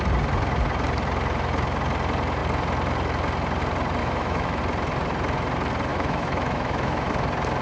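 Old farm tractor's engine idling steadily, with a fine regular low pulse.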